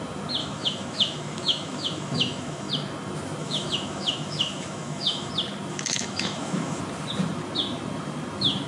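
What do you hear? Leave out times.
Baby chicks peeping.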